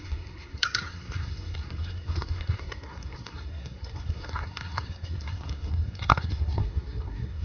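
A dog eating soft shredded chicken from a stainless steel bowl: irregular wet smacking and chewing with small clicks, a short ringing tap about half a second in, and a brief louder noisy burst near the end.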